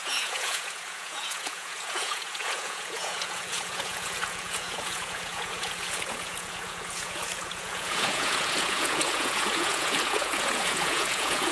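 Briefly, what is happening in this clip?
Shallow rocky stream running, with splashing as someone wades and grabs in the water.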